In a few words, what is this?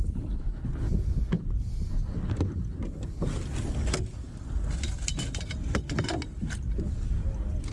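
rummaging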